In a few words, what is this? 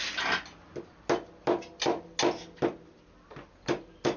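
hammering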